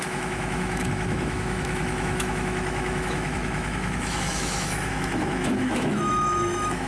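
2006 John Deere 328 skid steer's 82 hp turbo diesel running under load. Near the end its backup alarm sounds two long, steady beeps as the machine reverses.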